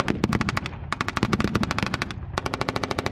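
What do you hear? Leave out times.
Machine guns firing blanks in long rapid bursts.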